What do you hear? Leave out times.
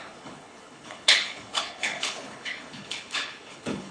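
A dog sniffing in short, irregular bursts as it searches small lids on a hardwood floor for a scent, with a few sharper knocks and clicks among the sniffs.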